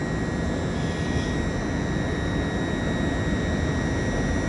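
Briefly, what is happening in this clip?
Northern Class 170 Turbostar diesel multiple unit running slowly along the platform: a steady low diesel rumble that grows a little louder, with a thin steady high whine above it.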